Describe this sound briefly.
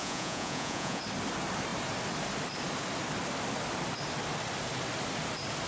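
Automatic rollover car wash brushes rotating and scrubbing a wet car amid spraying water: a steady rushing noise with faint regular ticks.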